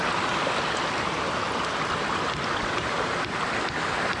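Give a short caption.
Creek water rushing steadily over rocks.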